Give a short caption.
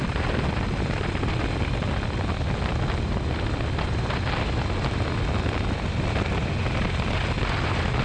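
Motorcycle riding at a steady road speed: engine and a heavy wind rumble on the microphone, unchanging in level.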